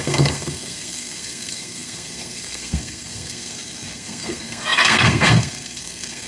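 Gnocchi frying in butter and a splash of chicken stock in a nonstick pan: a steady sizzle, louder at the start while the pan is shaken on the burner, with a second louder burst of sizzling and pan noise about four and a half seconds in.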